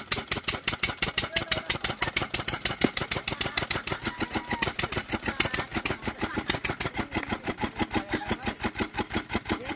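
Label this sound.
diesel engine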